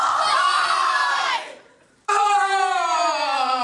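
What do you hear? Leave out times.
A person screaming: one long high scream.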